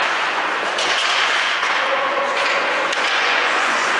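Ice hockey play on a rink: hockey sticks and puck cracking sharply a few times, about one, two and a half and three seconds in, over a steady loud hiss of skates on the ice and rink noise.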